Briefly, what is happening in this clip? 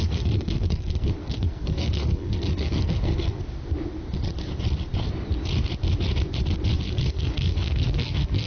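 Small hand file rasping against the hook of a metal fishing lure to sharpen it, in many quick short strokes.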